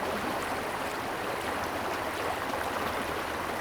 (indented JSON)
{
  "title": "TaoMi River, 桃米里, Puli Township - Stream",
  "date": "2016-04-20 11:03:00",
  "description": "Stream, Bird sounds\nZoom H2n MS+XY",
  "latitude": "23.94",
  "longitude": "120.92",
  "altitude": "474",
  "timezone": "Asia/Taipei"
}